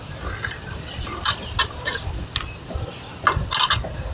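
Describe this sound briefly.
Sharp metallic ticks and clicks of a hand rebar-bending tool working a steel bar against the nails of a wooden bending jig while a stirrup is being bent.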